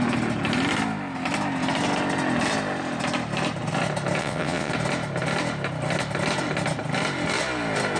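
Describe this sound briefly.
Yamaha Banshee quad's twin-cylinder two-stroke engine running and being revved, its pitch rising and falling again and again.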